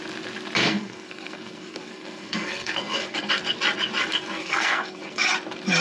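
A glass saucepan lid knocks down once about half a second in; then a metal spoon stirs boiling cassava in a saucepan, repeatedly scraping against the pot.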